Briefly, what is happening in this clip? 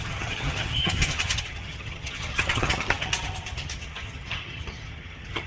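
Homing pigeons cooing at the loft, with wing flaps as birds take off from the landing board.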